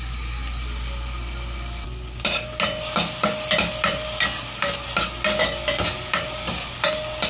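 Ground green chilli, curry leaves, ginger and garlic sizzling in hot coconut oil in a stainless steel pressure cooker. About two and a half seconds in, a steel spoon starts stirring, knocking and scraping against the pot about three times a second with a light metallic ring.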